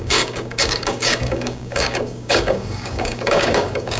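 Socket ratchet wrench clicking as it tightens the belt tensioning screw on a planer's motor mount, along with the clink of the metal socket and extension being handled. A handful of separate, irregularly spaced clicks.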